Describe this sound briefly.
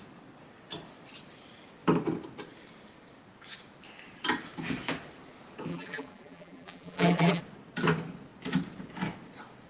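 Hand tools working a painted panel on an old wooden rocking chair: a metal putty-knife blade scraping and tapping as it is worked behind the panel, and a small wrench clicking on the panel's fasteners.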